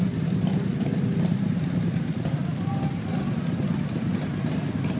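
Motorcycle engines running with a steady low rumble.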